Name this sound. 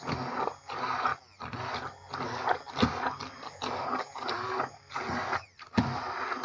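immersion blender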